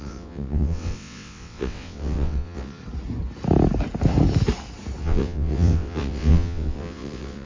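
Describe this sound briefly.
Handling noise from a handheld camera: irregular low bumps and rustling as it is held and moved about.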